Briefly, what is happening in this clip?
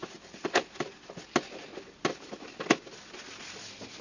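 Rag being wiped by hand over a metal toolbox: soft rubbing with irregular light clicks and taps.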